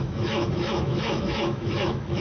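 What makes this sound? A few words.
car engine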